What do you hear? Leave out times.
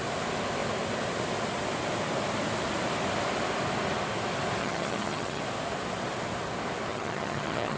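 Heavy surf.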